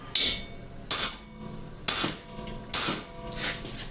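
A hand sledge hammer striking a steel punch to drive out a bolt seized in an aluminium control arm: about five sharp metallic blows roughly a second apart, each ringing briefly.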